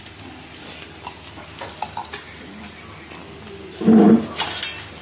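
Chopped garlic and cumin seeds frying in hot oil in a deep metal pan, a quiet steady sizzle. About four seconds in comes a brief loud pitched sound, followed by a sharp metallic scrape.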